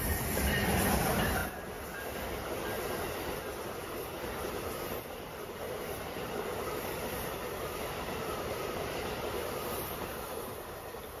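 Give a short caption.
Amtrak passenger train of Amfleet coaches passing through at speed, a rush of wheels and air.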